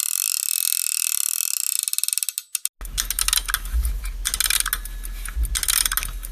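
Fast, steady mechanical clicking as a screwdriver turns a small screw in a polished metal plate of a Stirling engine generator kit. It stops about two and a half seconds in and gives way to scattered light clicks and taps as small metal parts are fitted by hand.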